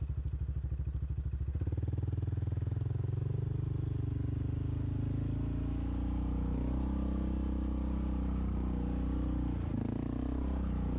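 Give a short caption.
ATV engine running at a steady, even speed.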